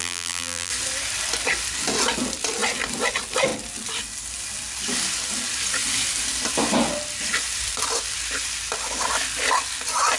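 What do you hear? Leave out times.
Spatula scraping and tossing wide rice noodles with egg around a hot wok, over a steady sizzle of frying. The scrapes and clatters come in irregular clusters.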